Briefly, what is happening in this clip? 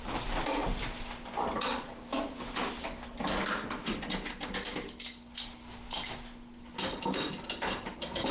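Plywood cabinet panels being handled and clamped together: a run of knocks and clicks from the boards and the ratcheting of bar clamps.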